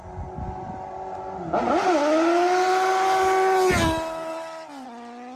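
A vehicle engine revs up sharply and holds at high revs for about two seconds, then drops back and settles to a lower, steady pitch.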